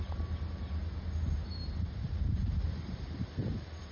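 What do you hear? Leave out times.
Outdoor background with a low, uneven rumble and a few dull knocks, and several faint, short high bird chirps.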